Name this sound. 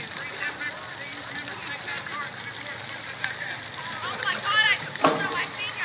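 children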